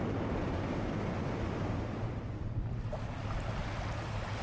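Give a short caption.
Ocean surf washing onto a beach, with wind buffeting the microphone.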